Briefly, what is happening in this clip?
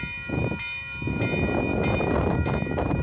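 Railway level-crossing warning bell ringing steadily while the crossing is active for an approaching coal train. Underneath it, a loud, uneven rushing noise swells and fades, broken by short sharp knocks.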